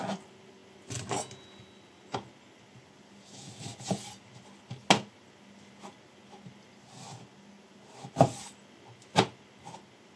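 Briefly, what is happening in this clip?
Chef's knife slicing through lemons.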